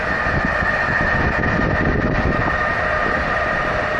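Distant electric freight train carrying lorry trailers rolling along the line: a steady rumble of wheels on rails with a thin, steady high whine over it. Wind buffets the microphone with low thumps.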